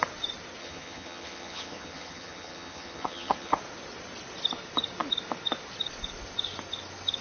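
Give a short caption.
Woodpecker tapping on a dead tree trunk in short, evenly spaced runs of knocks, repeated several times over a steady, high insect drone and trains of high chirps.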